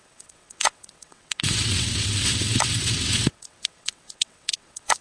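Sparse, isolated clicks and pops lifted off a digitized vinyl record, played back as the clicks-only output of iZotope RX 8's De-click module: this is what the de-clicker would remove. About one and a half seconds in comes a two-second stretch of faint hiss with a low hum under it.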